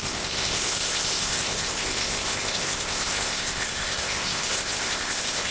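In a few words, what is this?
frying oil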